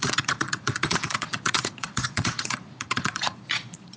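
Typing on a computer keyboard: a fast run of keystrokes for about three seconds, thinning out to a few scattered clicks near the end.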